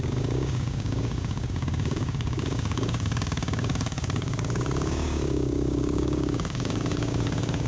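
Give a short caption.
ATV engine running as it is ridden, its pitch rising and falling with the throttle.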